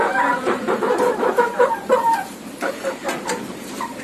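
Domestic hens clucking, a run of short calls, as feed is put out for them.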